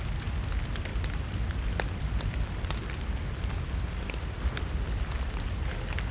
Jakobikirchstraße, Berlin, Germany - Behind the church surrounded by sirens in spattering rain
The rain spatters on thick autumn leaves where I stand and on my coat. Occasionally other leaves fall in ones and twos. There are not so many left on the trees now. A close ambulance or fire truck sounds its siren loudly to the traffic. Road works are clogging up the flow here and it has trouble getting through. The siren echos from the buildings differently as it changes position. The sound seems to encircle me but the complex acoustics and sonic channels of this area make it impossible to know where it really is.